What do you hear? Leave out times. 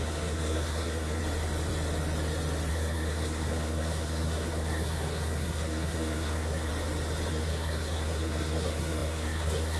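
Borewell drilling rig running steadily and loudly with a deep, unbroken hum, while water and slurry blown up out of the bore gush and splash out from under the rig: the bore is yielding water.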